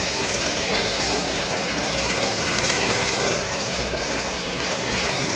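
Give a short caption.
Small wheels of rolling suitcases rattling steadily over a tiled floor, mixed with footsteps of people walking.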